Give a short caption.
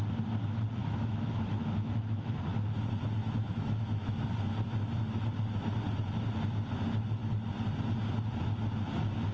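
Garrett TPE331-6 turboprop engine and propeller of a Grumman Ag Cat, heard from inside the cockpit in flight: a loud, steady drone with a strong low resonant hum, the uncomfortable resonance this airplane produces.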